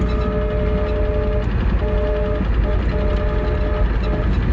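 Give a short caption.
Engine noise during a tow-start of a Ford truck with water in its fuel: a loud, continuous low drone of vehicle engines under way.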